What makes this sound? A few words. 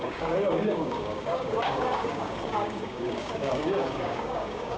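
voices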